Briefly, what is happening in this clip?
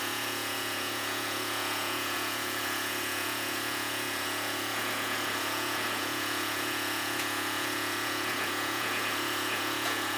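A 500-ton hydraulic press's pump running with a steady hum while the ram bears down on a sledgehammer's steel head and wooden handle.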